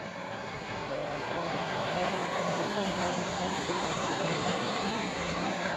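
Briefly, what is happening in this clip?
Large-scale model diesel locomotive and its autorack cars rolling past on the track, the wheel-on-rail rumble growing louder as the train comes close, over the steady murmur of a crowded exhibition hall.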